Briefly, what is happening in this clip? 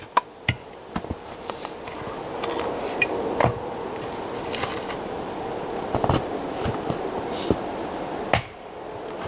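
Axe splitting firewood into kindling on a wooden stump chopping block: a dozen or more sharp chops and knocks at uneven intervals.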